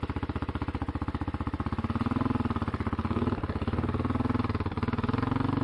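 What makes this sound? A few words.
dirt bike engine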